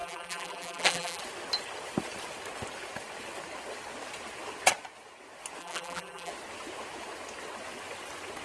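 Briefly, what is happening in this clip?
Shallow stream water rushing steadily through a gold-panning sluice box set in the current, with a few short, sharp knocks scattered through.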